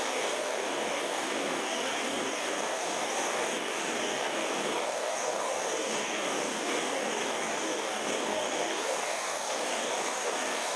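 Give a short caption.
Steady, loud rush of engine and airflow noise inside the cockpit of a Snowbirds CT-114 Tutor jet trainer in flight.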